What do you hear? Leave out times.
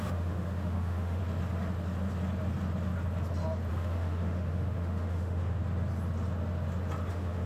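Passenger ferry's engines running with a steady low drone under wind and water noise, heard on board as the ferry comes alongside the wharf.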